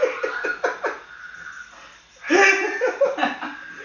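Men laughing: a quick run of rhythmic 'ha-ha-ha' pulses in the first second, then a second burst of laughter about two and a half seconds in.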